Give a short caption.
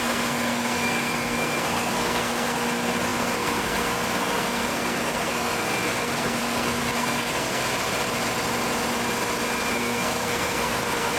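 Techclean dry ice production machine running with its hydraulic pump motor on: a steady mechanical hum and hiss with a few held tones, unchanging throughout.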